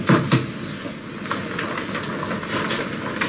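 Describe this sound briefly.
Hand work at a workbench.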